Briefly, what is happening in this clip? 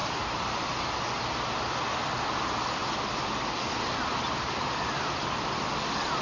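A large flock of birds calling all at once, making a steady, dense chatter. A few single rising calls stand out from it now and then.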